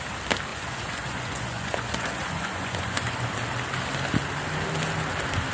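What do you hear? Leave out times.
Tube sparkler burning with a steady fizzing hiss, dotted with scattered sharp crackles and pops as its metal sparks shower down.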